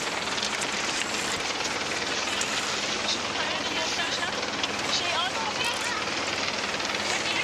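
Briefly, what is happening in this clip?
Steady wind and water noise from sailing dinghies on open water, over a low steady engine drone.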